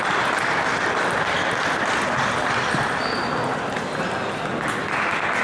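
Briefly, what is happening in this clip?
Applause and crowd noise in a large sports hall, with scattered clicks of table tennis balls from play at other tables.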